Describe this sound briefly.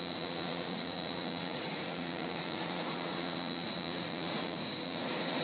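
PVC trunking extrusion line running: a steady machine drone under a loud, constant high-pitched whine.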